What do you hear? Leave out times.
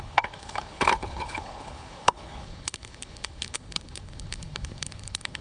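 Small campfire of split pallet wood crackling and popping, a dense run of sharp snaps over a low rumble.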